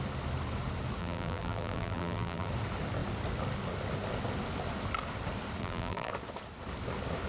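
Steady rushing noise of a stream of running water, with a short click about four and a half seconds in and a sharp, loud clack of a skateboard a second later.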